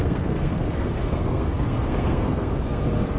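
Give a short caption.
A vehicle running steadily on the move, with wind noise on the microphone.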